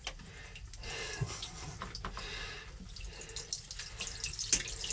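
Water trickling and dripping from a loosened cooler hose, with small clicks and knocks of hands working the hose and clamp.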